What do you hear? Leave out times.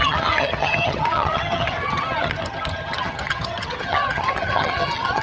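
Spectators shouting and cheering to runners, many voices overlapping, with runners' footsteps on a dirt and gravel trail as the pack passes close by.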